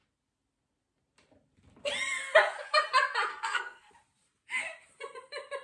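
Excited laughter in two outbursts, the first starting about one and a half seconds in and the second, near the end, in quick repeated pulses.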